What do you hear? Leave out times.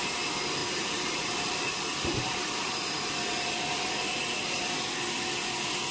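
Sawmill log band saw running with a steady high hiss and whine, sawing a wet teak log.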